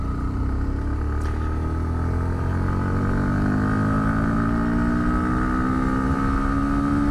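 Bajaj Pulsar NS160's 160 cc single-cylinder engine accelerating hard through one gear, its revs climbing slowly and evenly the whole time with no sudden surge. This is the linear power delivery the rider describes, without a strong pull.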